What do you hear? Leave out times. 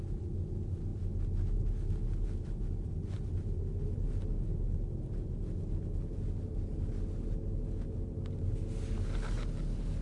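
Steady low rumble of a car's engine and tyres heard from inside the cabin, driving slowly on an unpaved road, with a few brief noisier moments along the way.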